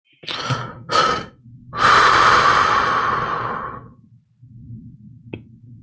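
A woman takes two short breaths in, then lets out a long sigh that fades over about two seconds. A small click follows near the end.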